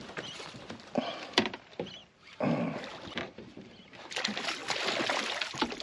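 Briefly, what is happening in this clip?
Water splashing and irregular knocks and clatter as a hooked fish is netted at the side of a small boat.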